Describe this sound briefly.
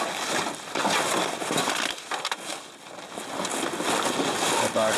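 Plastic wrap, cardboard and packing paper crinkling and rustling in irregular bursts as gloved hands dig through and shift trash, with quieter gaps between handfuls.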